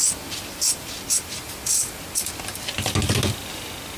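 Scissors snipping through a shoe's upper: short crisp cuts about every half second, then a louder burst of clicks and knocks about three seconds in.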